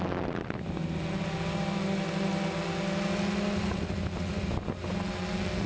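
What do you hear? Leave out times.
DJI Phantom quadcopter's motors and propellers humming steadily in flight, with wind noise on the microphone.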